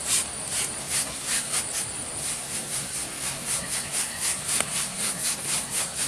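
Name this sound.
spray bottle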